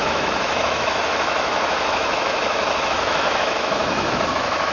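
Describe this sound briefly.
Motorcycle engine running steadily while the bike rolls slowly through city traffic.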